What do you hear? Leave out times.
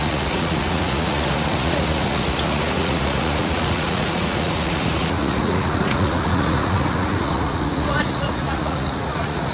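Steady street traffic noise with faint, indistinct voices.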